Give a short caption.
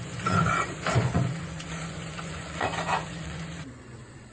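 Metal spoon stirring pieces of crab frying in a metal wok: a low sizzle with a few scrapes and knocks of the spoon against the pan, as the crab fry is nearly done.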